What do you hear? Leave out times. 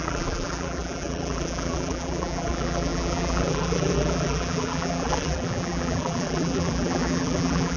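Husqvarna ST227P two-stage snowblower's single-cylinder engine running steadily while its auger and impeller throw snow.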